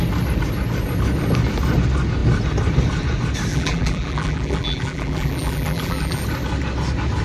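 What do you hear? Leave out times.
Steady engine and road rumble heard from inside the cabin of a moving Maruti Suzuki Eeco van.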